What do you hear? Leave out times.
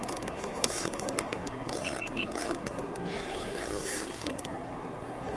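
Steady rush of a shallow, fast-flowing river over stones.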